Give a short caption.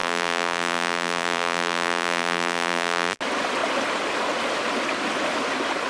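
Shallow, fast mountain stream rushing and splashing steadily over rocks, broken by three momentary gaps.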